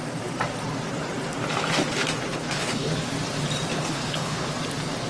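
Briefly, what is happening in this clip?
Fish cakes deep-frying in a tray of hot oil: a steady, rain-like sizzle of bubbling oil, with a few sharp clicks of metal tongs against the stainless-steel fryer.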